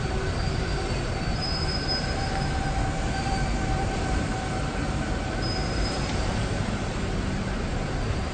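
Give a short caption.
Steady low rumble of a moving vehicle.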